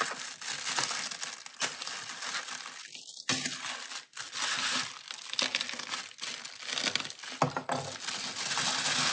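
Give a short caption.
Bubble wrap crinkling and crackling as it is handled and its packing tape is cut with a craft knife.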